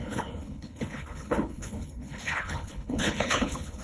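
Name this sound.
rustling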